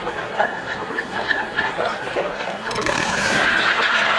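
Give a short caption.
Studio audience laughing.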